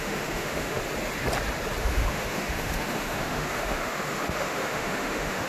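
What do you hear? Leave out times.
Steady rushing of a creek running over rocks, with a few faint clicks.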